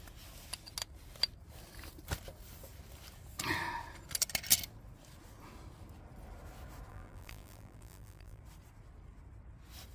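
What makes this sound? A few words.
spanner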